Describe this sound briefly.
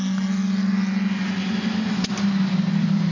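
Single-seater racing car engines running at high revs as the cars lap the circuit, their notes overlapping and gliding up and down with the gear changes.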